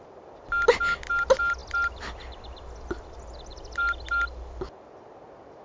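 Mobile phone keypad tones as a number is dialled: five quick beeps about a second in, then two more a couple of seconds later.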